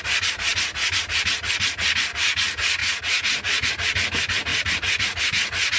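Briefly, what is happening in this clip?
Hand sanding of wood: sandpaper rubbed quickly back and forth in a dense, even run of strokes that starts abruptly.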